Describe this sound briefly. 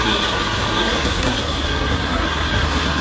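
Honda VFR1200F's V4 engine running steadily at low revs, heard from a helmet-mounted camera.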